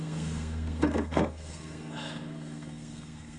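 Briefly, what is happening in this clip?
Mercedes W204 C-Class 2.2 CDI (OM646) four-cylinder diesel idling steadily, now that the high-pressure regulation fault has been cleared.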